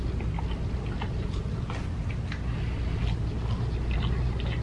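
A person chewing food, with soft scattered mouth clicks, over a steady low hum.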